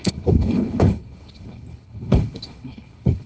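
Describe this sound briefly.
Irregular knocks, clicks and light metallic clinks of hands and a screwdriver-type tool moving about a stripped car interior.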